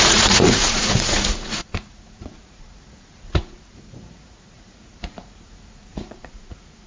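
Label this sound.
plastic wrap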